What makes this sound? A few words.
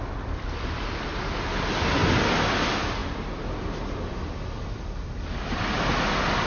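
ocean waves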